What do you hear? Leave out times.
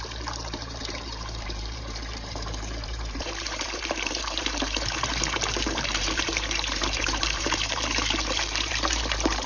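A steady stream of water running into a metal basin, splashing as green onions are swished and rinsed in it by hand.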